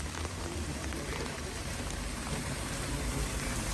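Heavy rain falling on a wet street and pavement, a steady hiss with scattered drop ticks. The sound of traffic on the wet road swells gradually toward the end as a car draws near.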